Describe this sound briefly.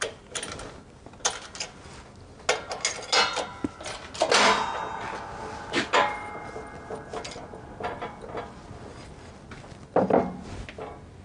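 Metal clinks and knocks of a steel socket, extension and truck wheel hub being shifted and lined up on a shop press.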